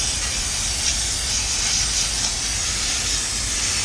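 Aerosol can of brake parts cleaner spraying onto a disc brake caliper in one long, steady hiss.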